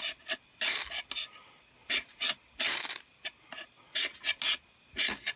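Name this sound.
ferro rod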